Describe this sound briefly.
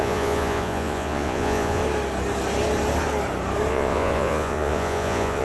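An engine running steadily.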